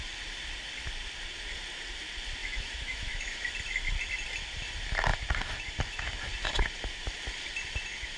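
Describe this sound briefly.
Mountain stream running over rapids: a steady rush of water, with irregular low thumps and a few sharp knocks late on.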